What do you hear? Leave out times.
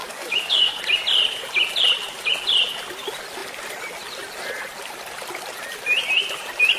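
Water pouring out of a culvert pipe into a channel, a steady rushing wash.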